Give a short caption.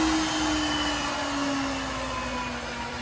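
iLife B5 Max robot vacuum running.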